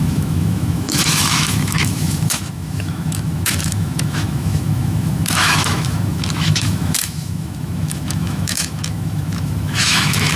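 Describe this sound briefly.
Plastic pony-bead kandi being handled.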